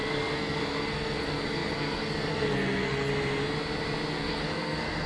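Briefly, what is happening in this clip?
Quadcopter's electric motors and propellers whining steadily in flight, heard from the craft itself.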